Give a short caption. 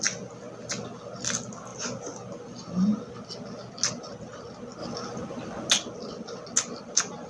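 Close-miked mouth sounds of someone chewing food.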